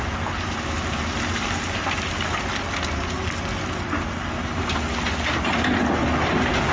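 Komatsu PC200 hydraulic excavator's diesel engine running steadily under load as it scoops broken rock. From about five seconds in, rock clatters and knocks, with one loud bang just before the end as the load goes into the dump truck's bed.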